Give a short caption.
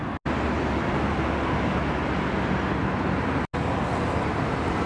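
Motor vehicle engine running close by, with steady road and traffic noise. The sound cuts out abruptly for an instant several times.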